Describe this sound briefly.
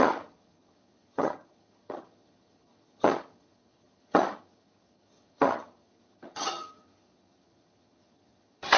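Chinese cleaver chopping a green bell pepper on a plastic cutting board.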